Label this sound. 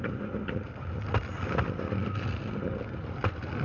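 steam train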